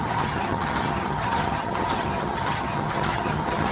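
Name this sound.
printing press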